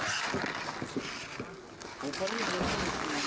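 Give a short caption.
Outdoor rink hockey play: skate blades scraping on the ice, with occasional sharp clacks of sticks and puck, and players shouting indistinctly across the rink.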